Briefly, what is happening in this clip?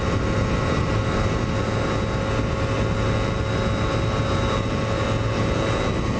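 Remapped Kawasaki Ninja 250R's parallel-twin engine held flat out at a steady high pitch, heard from on board at about 145 km/h, with steady wind rush over the microphone.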